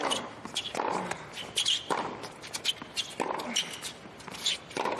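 Tennis rally on a hard court: a string of sharp racket strikes and ball bounces, a strong hit a little more than once a second, with the players' footsteps on the court.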